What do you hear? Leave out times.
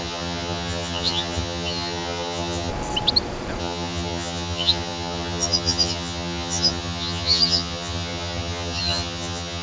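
Small finches calling: short, high chirps scattered throughout.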